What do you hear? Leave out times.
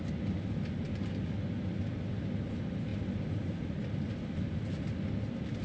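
Steady low rumble of the Airbus A318, heard from inside the aircraft while it is pushed back by a tug, with faint scattered clicks over it.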